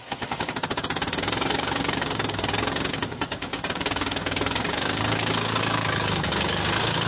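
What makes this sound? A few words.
car engine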